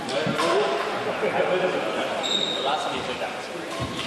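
Badminton rally in an echoing sports hall: sharp racket hits on the shuttlecock and footfalls on the wooden court, clustered in the first second, with a brief high shoe squeak a little past halfway and voices chattering from other courts.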